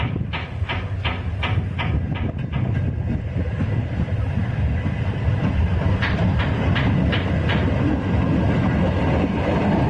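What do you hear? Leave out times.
Train running on the track.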